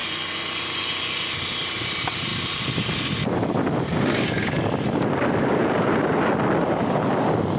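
Wind buffeting the microphone over the engine and road noise of a moving motor scooter. About three and a half seconds in, a cut changes it to a denser, heavier rush of wind.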